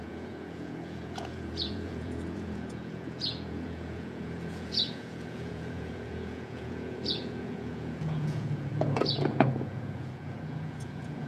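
A small bird chirping again and again, one short high chirp every second and a half or two, over a steady low hum. About eight and a half to nine and a half seconds in, a few metal clatters with a brief ring as the lid goes onto a metal cooking pot.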